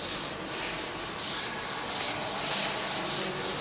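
Whiteboard eraser wiping across a whiteboard in repeated back-and-forth strokes, a dry rubbing swish a few times a second.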